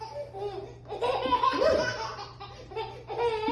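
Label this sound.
baby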